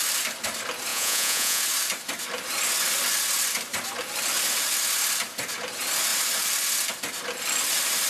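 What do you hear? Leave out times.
Automated dual-wire chain link fence weaving machine running.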